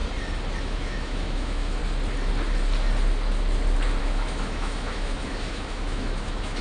Taipei, Taiwan - Walking in the station platform
Walking in the station platform
中正區 (Zhongzheng), 台北市 (Taipei City), 中華民國